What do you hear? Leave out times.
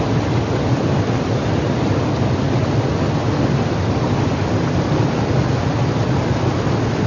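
Shallow rocky river rushing and splashing over boulders in small cascades, a steady full rush of whitewater with no let-up.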